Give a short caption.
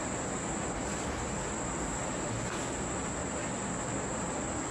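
A steady high-pitched whine over constant background hiss.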